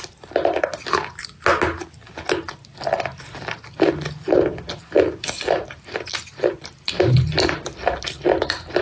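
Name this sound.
chewing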